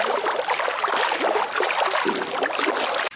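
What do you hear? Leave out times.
Water from an artificial rock waterfall splashing steadily into a pool.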